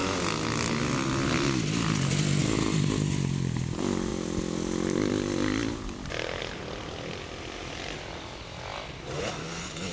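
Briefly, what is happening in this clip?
Off-road motorcycle engines revving as riders pass on a dirt track.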